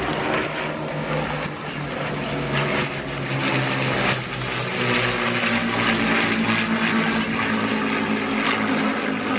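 Avro Lancaster bomber's four Rolls-Royce Merlin V12 piston engines running in a steady, many-toned engine note as it flies overhead, the pitch shifting as it passes. The sound drops out abruptly for a moment near the end.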